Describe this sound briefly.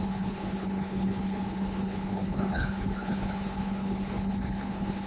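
Steady electrical mains hum over a hiss.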